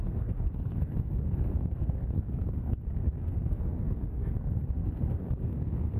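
Steady wind buffeting on the microphone of a camera mounted on a moving pedal car, over the low rumble of the car rolling on tarmac.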